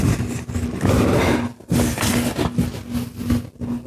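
A sheet of white paper rustling and sliding under the hands as it is folded in half and the crease pressed flat, in irregular short swishes.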